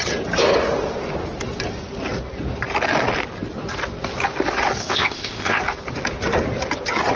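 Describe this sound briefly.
Bricklayer's steel trowel scraping and spreading cement mortar on clay bricks and scooping it from a mortar tub, with many short taps and knocks as the bricks are set in place.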